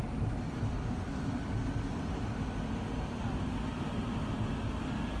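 Concarril NS-88 metro train running between stations, heard from the gangway between cars: a steady low rumble with a faint high hum above it.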